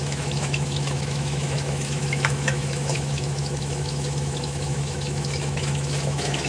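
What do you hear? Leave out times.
Battered pork pieces deep-frying in a wok of hot oil: a steady sizzle full of fine crackling pops.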